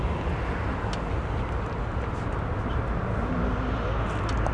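Steady low roar and hiss of a distant four-engined Airbus A380 on final approach, heard mixed with outdoor wind and background noise.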